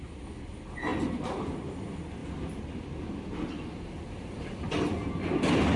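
Mercedes-Benz coach's diesel engine running at low speed as it rolls up a steel ferry loading ramp, with louder clanks and rattles about a second in and again near the end as its wheels cross the ramp plates.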